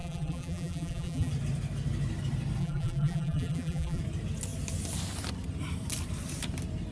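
A motor running steadily with a low, even hum, with a few short clicks or knocks between about four and a half and six and a half seconds in.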